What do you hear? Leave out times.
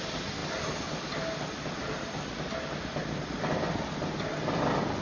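Steam locomotive E 901 shunting with steam hissing.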